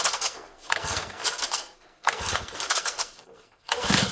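An old outboard motor, long stored in a shed, being cranked over in about four short bursts of roughly a second each, a fast run of knocks in each, without starting.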